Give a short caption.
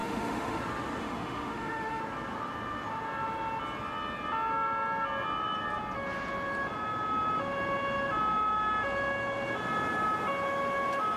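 Ambulance two-tone sirens, each flipping back and forth between a high and a low note.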